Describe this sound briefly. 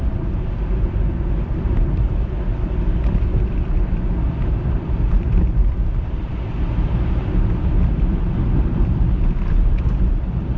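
Car driving on a wet, slushy road, heard from inside the car: a steady low rumble of tyres and engine.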